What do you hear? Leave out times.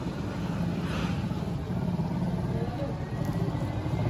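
A motor vehicle engine running steadily at idle, a continuous low rumble.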